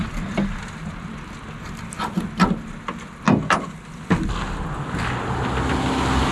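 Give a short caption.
Scattered knocks and clanks from handling the pickup's removed tailgate.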